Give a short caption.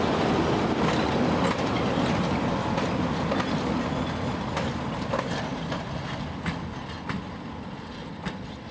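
Two diesel locomotives running coupled together, coming closer and passing by.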